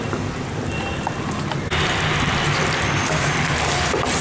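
Jaggery syrup boiling hard in a pan: a steady crackle of bursting bubbles that grows louder about two seconds in, with a sharp knock near the end. The syrup is being boiled down toward the thread stage for burfi.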